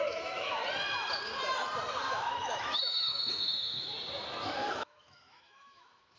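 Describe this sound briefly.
Handball play in a large sports hall: the ball bouncing on the wooden court amid players' and spectators' shouting, with several brief shrill high tones.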